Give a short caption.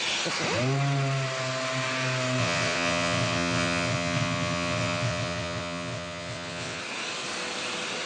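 Random-orbital sander with dust extraction, sanding a car door's paint back to bare metal so the dent puller's spot-welded pins can make a connection.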